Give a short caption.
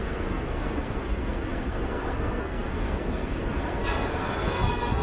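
Freight train of boxcars and tank cars rolling past at steady speed, a continuous rumble of wheels on rail.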